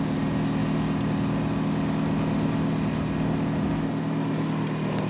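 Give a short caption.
Mercury 30 hp ELHPT tiller outboard running steadily at high throttle, the inflatable boat up on plane at about 33 km/h.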